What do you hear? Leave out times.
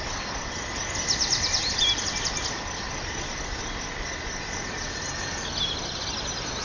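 Pond-side natural ambience: a steady high-pitched insect chirring with a fast even pulse, with scattered short bird chirps and two brief rapid trills. The egret itself is silent.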